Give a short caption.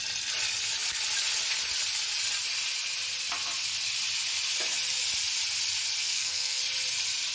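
Onion, garlic and ginger paste dropped into hot oil with cumin in a frying pan.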